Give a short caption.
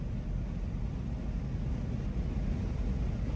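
Steady road and wind noise of a car moving at highway speed, heard from inside the car.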